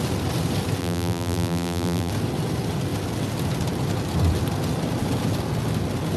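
Steady low rumble and hiss heard from inside a car's cabin driving on a soaked highway in heavy rain: tyres on the wet road and rain on the car. A single low thump a little over four seconds in.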